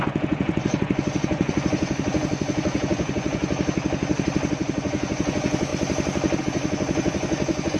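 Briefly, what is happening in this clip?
Homemade circular sawmill running steadily, its engine driving the blade as it rips coconut-wood planks fed through by hand.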